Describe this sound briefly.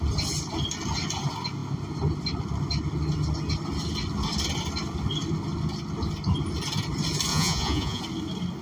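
Cabin of a transit bus: its Cummins Westport ISL G natural-gas engine drones steadily, with occasional short rattles from the interior.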